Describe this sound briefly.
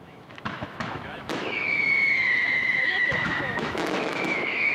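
Aerial mascletà firework barrage.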